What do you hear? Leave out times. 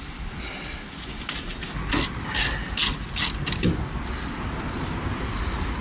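Separate sharp metallic clicks and knocks of hand tools being handled at a van's rear disc brake.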